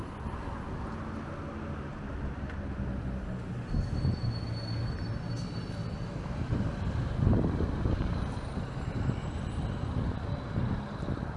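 Street traffic: vehicles passing on the road, a steady low engine and tyre rumble that swells louder about four and seven and a half seconds in.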